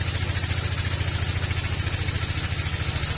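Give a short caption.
Band sawmill running steadily as its blade cuts lengthwise through a teak log: an unbroken low drone with a hiss above it.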